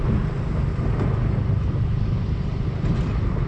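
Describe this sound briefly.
Steady motor-vehicle engine and road noise: a continuous low rumble with a faint steady hum.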